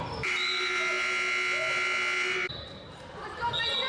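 Wrestling scoreboard timer buzzer sounding one loud, steady blast of a bit over two seconds that starts about half a second in and cuts off suddenly, signalling time expiring in the wrestling period.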